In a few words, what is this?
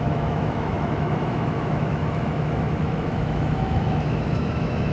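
subway train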